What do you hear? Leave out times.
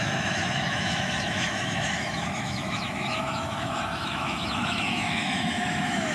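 Black Horse Viper XL RC jet's 100 mm WeMoTec Midi Evo electric ducted fan running at high power, drawing about 119 amps: a continuous high-pitched whine and air rush.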